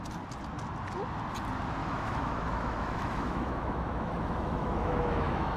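A car driving along a road: steady road and wind noise with a low rumble, growing gradually louder.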